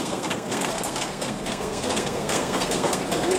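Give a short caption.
Rolling suitcase wheels clattering over a tiled floor, a steady rumbling rattle full of fast small clicks, with footsteps.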